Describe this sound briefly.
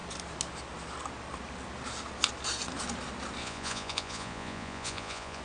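Scissors snipping thin chipboard strips: a scattering of faint, short, sharp cuts, with light handling of the card between them.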